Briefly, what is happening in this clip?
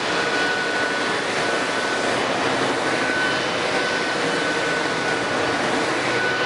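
Vacuum cleaner motor running at full speed: a loud, steady rush of air with a high whine.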